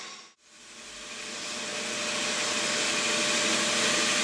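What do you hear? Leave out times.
Band saw cutting a curved shape through a ceramic tile: a steady motor and blade noise.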